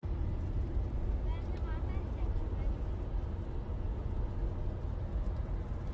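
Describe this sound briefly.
Steady low rumble of a car heard from inside the cabin.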